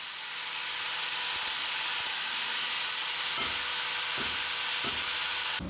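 Angle grinder with a sanding disc running against steel square tubing, a steady high hiss as it smooths the metal. The sound changes abruptly near the end.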